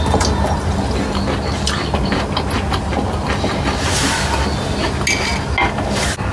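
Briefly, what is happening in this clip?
A few light clinks of metal cutlery and a mug against a slate plate and metal camp table.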